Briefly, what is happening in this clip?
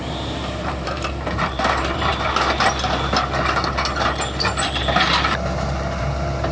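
Diesel engine of a crawler excavator running steadily as it lifts and swings pine logs.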